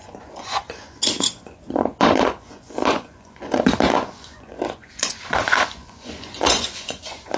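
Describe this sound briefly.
Crunching and chewing of a hard, powdery white clay bar, right up against a clip-on microphone.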